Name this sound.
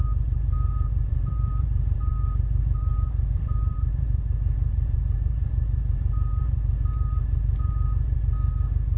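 wheel loader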